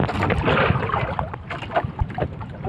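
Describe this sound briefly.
Choppy sea water lapping and splashing against the wooden hull and bamboo outrigger of a small outrigger boat.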